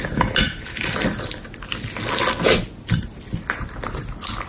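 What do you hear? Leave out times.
Hands kneading and stretching a large mass of slime loaded with beads, foam balls and sprinkles: irregular crackling and squishing as the slime is folded and pulled.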